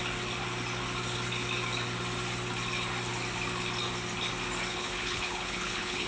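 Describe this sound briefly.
Steady running-water noise from an aquarium tank, with a low steady hum underneath.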